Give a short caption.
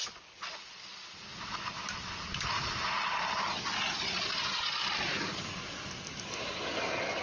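Aircrete foam generator discharging foam through its wand, with irregular hissing and sputtering of air and foaming solution.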